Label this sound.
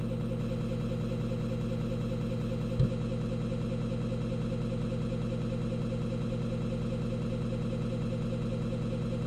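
floppy drive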